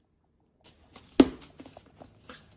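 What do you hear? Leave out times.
Thin plastic wrapping crinkling in irregular bursts as a multipack of seasoned laver (gim) packets is handled.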